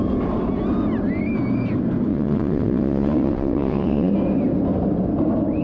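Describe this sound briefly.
Montu's inverted steel roller coaster train running at speed, a loud steady rush of wind over the onboard camera and the rumble of the train on the track. A few short high-pitched glides rise and fall over it.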